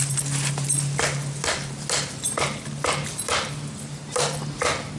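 Bushcraft knife being batoned into a piece of wood: a wooden baton knocking on the blade's spine, about nine sharp blows at roughly two a second, with a short pause before the last three.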